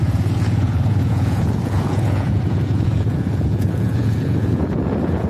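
Steady low engine rumble with wind buffeting the microphone, from a vehicle moving along a gravel road.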